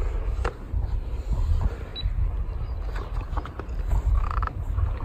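Handling noise from a phone held against a dog's coat and collar: a low rumble with scattered small clicks and knocks.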